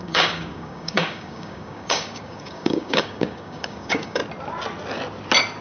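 Kitchen cookware and utensils being handled: about nine sharp, irregular knocks and clatters, a few with a short metallic ring.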